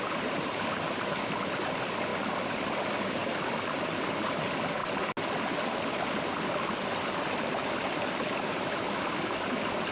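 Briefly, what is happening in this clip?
Mountain river rushing steadily over rocks, a continuous even water noise.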